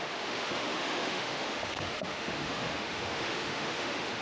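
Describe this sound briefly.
Steady wash of Lake Superior waves breaking on the shore.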